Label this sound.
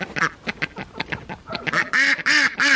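duck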